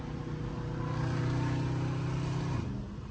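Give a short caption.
Dodge Charger Scat Pack's 6.4-litre HEMI V8 cruising at highway speed, heard from inside the cabin as a steady low drone over road noise.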